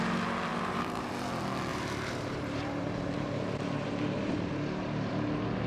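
Race car engine running hard as the car accelerates down a drag strip: a loud, steady engine drone with several pitched tones.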